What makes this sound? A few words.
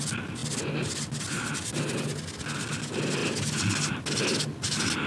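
rubbing on paper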